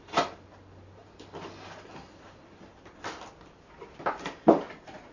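Cardboard box being opened and its packed contents handled: several short scrapes, rustles and knocks, the loudest about half a second in and again near the end.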